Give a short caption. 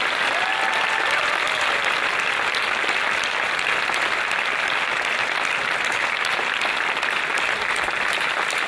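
A large audience applauding.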